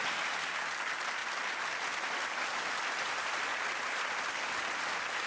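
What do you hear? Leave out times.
Large theatre audience applauding, a dense, steady clapping that holds at an even level.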